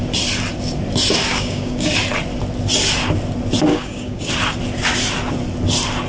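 A plastic-gloved hand kneads raw meatloaf mixture of ground meat, breadcrumbs and egg in a bowl, making repeated squishing, rustling strokes about once a second. There is a sharp knock about three and a half seconds in.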